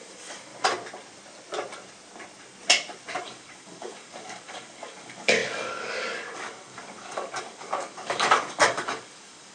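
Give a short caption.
Plastic model railway locomotives and wagons being handled on the track: irregular light clicks and taps.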